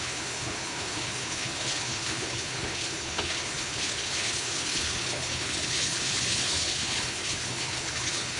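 Sliced French beans, minced meat and carrot sizzling steadily in a non-stick wok while a wooden spatula stirs and tosses them, with a single sharp click about three and a half seconds in.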